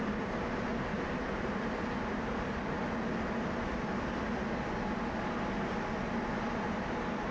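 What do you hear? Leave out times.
Rubber-tyred Sapporo subway train running at speed through a tunnel: a steady, loud rumble of the tyres on the guideway and of the car.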